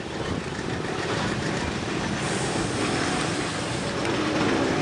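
Shay geared steam locomotive running along the track, a steady chuffing rumble that grows slowly louder as it approaches.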